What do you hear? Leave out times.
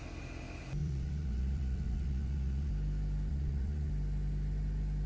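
LML Duramax 6.6-litre turbodiesel V8 in a Camaro starting up after its glow-plug wait and running.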